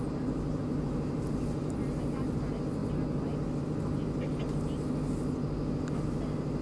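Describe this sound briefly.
Steady low drone of a boat's engine running under power, a hum that holds one pitch, while the sails are still furled.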